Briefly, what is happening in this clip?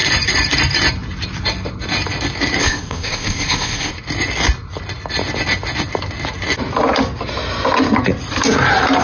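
Scraping and rubbing at the dust-caked fins of an oil burner's squirrel-cage blower wheel, irregular rasping strokes with the odd light metal clink, as the dirt is cleaned off.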